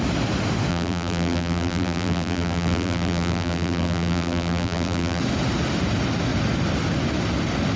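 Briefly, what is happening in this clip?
River water pouring steadily over a weir: a constant, deep rush with no breaks.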